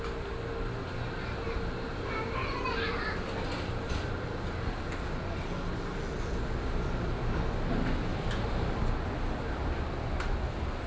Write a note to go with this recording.
Old traditional market, Walking on the first floor of the old market